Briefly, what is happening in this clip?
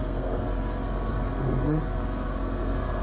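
Air die grinder spooling up to a high whine with a hiss of exhaust air and cutting into the fuel pump hanger's hard fuel line.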